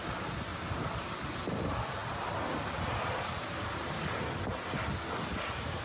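Wind buffeting the microphone, a steady rumbling hiss, with a couple of faint knocks, one about two seconds in and another later on.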